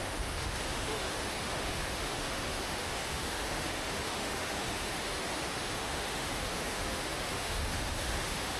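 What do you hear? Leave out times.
Gullfoss waterfall and the rapids above it: a steady, loud rush of white water.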